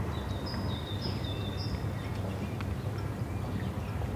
Rue de lArmide, La Rochelle, France - P@ysage Sonore - Landscape - La Rochelle COVID Flight of semi distant bells 9h
Bus, cars, pedestrians and at 4 ' > 9 o'clock, and flight of bells
4 x DPA 4022 dans 2 x CINELA COSI & rycote ORTF . Mix 2000 AETA . edirol R4pro